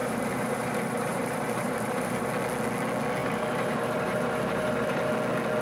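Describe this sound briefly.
Metal lathe running steadily under power feed while the threading tool takes a six-thousandths-deep pass on a thread.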